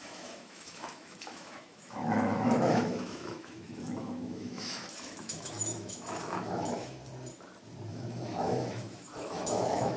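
Dogs play-growling while tugging on a rope toy: a few rough growls with short breaks between them, the first and loudest starting about two seconds in.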